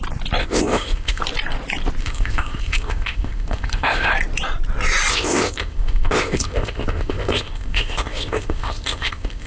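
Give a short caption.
Close-miked wet chewing and slurping of raw salmon slices in a spicy marinade.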